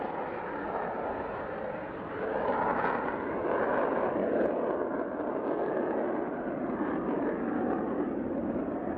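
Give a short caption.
Mitsubishi F-2B fighter's F110 turbofan. It first runs with a high whine that slowly falls.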